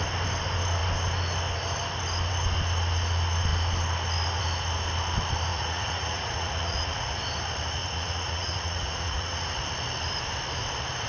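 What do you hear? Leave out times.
Evening chorus of insects chirping steadily at several high pitches at once, over a low steady hum.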